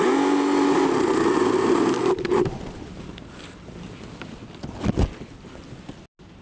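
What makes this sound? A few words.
power saw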